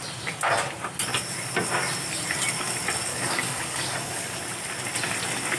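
Wooden spatula stirring pork adobo in a pan, knocking sharply against the pan once about half a second in, then a few lighter taps. A little after a second in, a steady gas burner hiss starts and holds as the flame is turned up.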